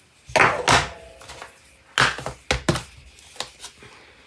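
Stamping supplies, an ink pad among them, knocked and set down on a hard tabletop: two sharp knocks close together about half a second in, another just after two seconds, then lighter taps and clicks.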